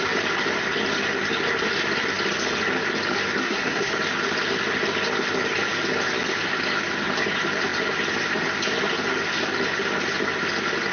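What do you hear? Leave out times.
Aquarium air stones bubbling steadily, a continuous stream of air bubbles rising through the tank water.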